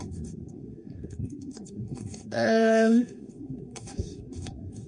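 Plastic twisty puzzle cube, a barrel Redi cube, being turned by hand: a few sharp clicks and clacks as its pieces turn. About halfway through there is a short, steady vocal hum.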